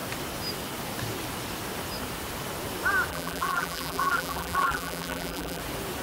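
A crow cawing four times in a row, about two caws a second, starting about two and a half seconds in, faint over quiet outdoor background noise.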